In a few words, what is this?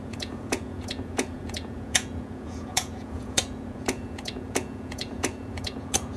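relay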